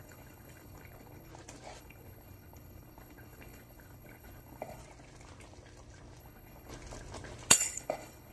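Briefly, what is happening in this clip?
A spoon clinking and scraping against a pan and a ceramic plate as curry is served over rice: a few scattered clinks over a faint steady background.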